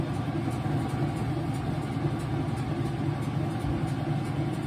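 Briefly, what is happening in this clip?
Whirlpool washing machine running with a steady motor hum.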